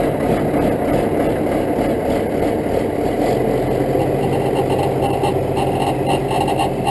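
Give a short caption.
Ford TW25 tractor's six-cylinder diesel engine running steadily as the tractor drives off a low-loader trailer.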